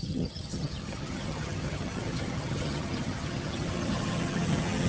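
A motor vehicle approaching, its engine noise growing gradually louder, with a low steady hum taking over near the end.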